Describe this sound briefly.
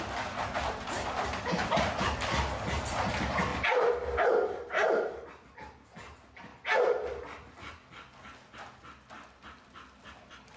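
XL American Bully dogs whining and whimpering excitedly for raw chicken at feeding time.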